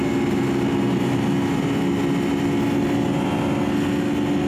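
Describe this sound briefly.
Aprilia RSV4 RF's V4 engine running steadily at freeway speed over a constant rush of wind noise.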